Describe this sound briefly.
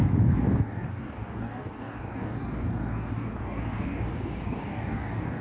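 City road traffic.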